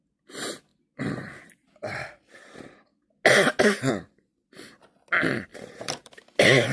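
A man coughing and clearing his throat into his fist, in a run of about eight short harsh coughs, the loudest about three and a half seconds in.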